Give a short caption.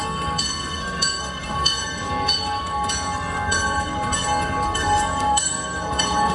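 Grade-crossing warning bell ringing steadily with evenly repeating strikes.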